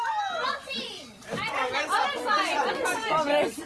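Indistinct chatter of several people talking over one another, with a brief lull about one and a half seconds in.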